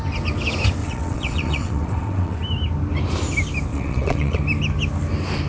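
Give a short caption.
Young chickens peeping softly: scattered short high cheeps, often in quick runs of two to four, over a steady low hum.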